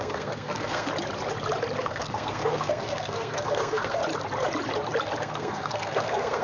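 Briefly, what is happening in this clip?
Running water trickling and burbling steadily, with a low steady hum underneath.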